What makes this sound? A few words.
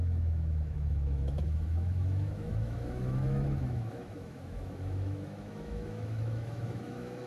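car engine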